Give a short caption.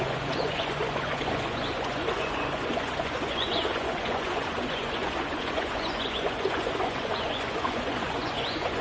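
Steady rushing noise of running water, like a stream, with small flickers of splashing through it.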